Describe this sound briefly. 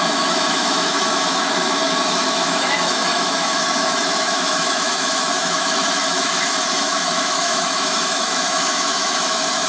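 Steady, unbroken hiss of steam from a standing steam locomotive.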